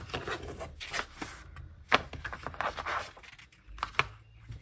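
Pages of a glossy album photo booklet being turned by hand: paper rustling and sliding, with a couple of sharp flicks, about two seconds in and again about four seconds in.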